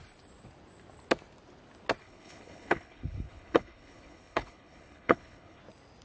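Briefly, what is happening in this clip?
A large curved knife chopping dry tree branches.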